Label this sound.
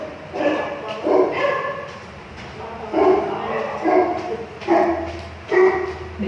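dog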